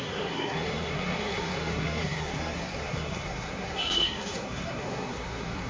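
Small brass drill-chuck collet nut being screwed onto a DC motor shaft by hand, giving a brief cluster of light metallic clicks about four seconds in, over a steady low hum.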